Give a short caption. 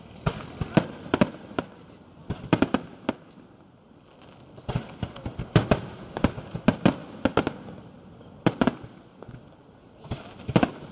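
Fireworks display: aerial shells bursting in irregular sharp bangs, several coming in quick clusters, with short lulls between.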